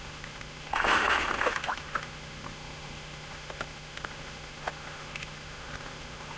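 Hooked largemouth bass splashing at the surface beside a kayak: one short burst of splashing about a second in, then only faint water sounds and a few light ticks.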